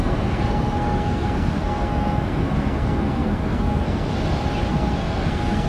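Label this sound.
ship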